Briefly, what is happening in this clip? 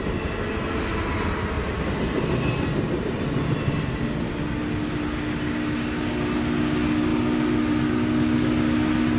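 Passenger cars of a steam excursion train rolling past on the rails with a steady rumble.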